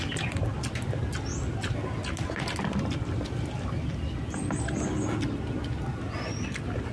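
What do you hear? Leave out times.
Cooked crab shell being cracked and pulled apart by hand, with scattered soft clicks and snaps, along with chewing and mouth sounds of eating.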